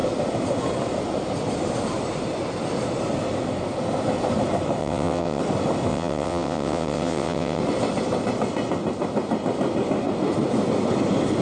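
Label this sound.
freight train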